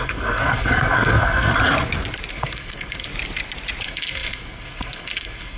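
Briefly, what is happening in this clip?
Golf clubs clinking and rattling against each other in a golf bag as it is moved.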